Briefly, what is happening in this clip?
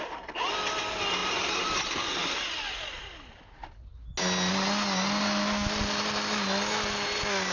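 String trimmer running steadily at speed as its line cuts grass along a lawn edge.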